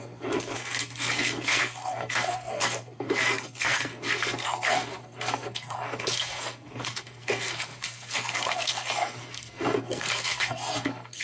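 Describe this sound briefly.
Powdery shaved ice crunching softly as it is chewed.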